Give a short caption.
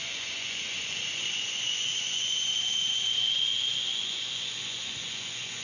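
Air hissing steadily out of a Porsche Macan's collapsible spare tire as it is let down.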